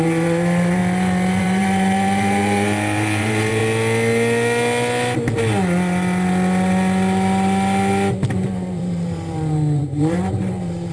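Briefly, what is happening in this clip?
Car engine heard from inside the cabin while lapping a road course.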